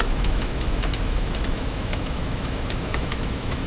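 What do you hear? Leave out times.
Computer keyboard typing.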